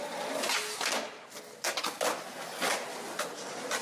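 Skateboards clacking on concrete: a string of sharp knocks at uneven intervals, several a second at times.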